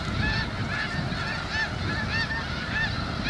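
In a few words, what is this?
snow geese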